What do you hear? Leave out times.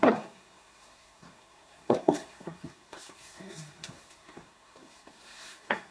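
Sharp knocks and clatters of a wooden chair and a plate of food as a person sits down at a table and handles the food.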